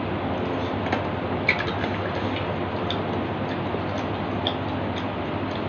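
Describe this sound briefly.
Eating by hand from steel plates: quiet chewing and mouth noises with a few short, sharp clicks.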